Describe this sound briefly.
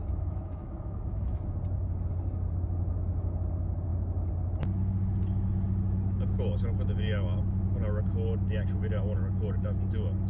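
Cabin drone of a Nissan Y62 Patrol's 5.6-litre V8 pulling on light throttle up a slight hill at about 90 km/h, heard from inside the cabin.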